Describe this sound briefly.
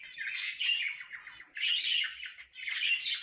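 Budgerigars chattering and warbling almost without pause, a rapid mix of chirps and squawks, the pair chatter played to bring budgies into breeding condition.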